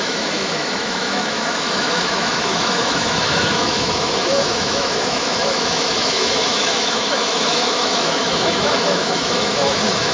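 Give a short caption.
GWR Castle-class steam locomotives standing in steam, hissing steadily.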